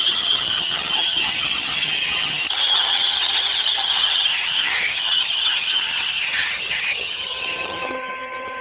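Angle grinder with a sanding disc sanding a wooden beam, its motor whine wavering as the disc is worked over the wood. About eight seconds in it gives way to the steady, even hum of a spinning table saw blade.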